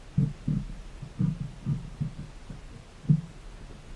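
Dull low thumps of potatoes being handled and pressed down on a table, irregular, about six of them with the loudest near the end, over a faint low steady hum.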